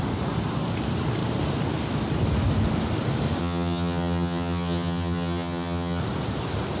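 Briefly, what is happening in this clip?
Wind rushing and buffeting on the microphone outdoors, a steady noise with small gusts.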